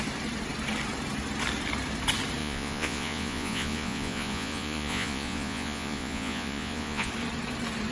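Steady low hum of a 2018 BMW X3 xDrive30i idling, with a few faint footstep-like clicks at irregular intervals.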